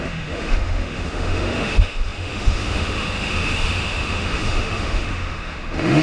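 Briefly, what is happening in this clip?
Off-road motorcycle engine revving up and falling back as the bike is ridden over a dirt track, over a heavy low rumble, with knocks and rattles from the rough ground.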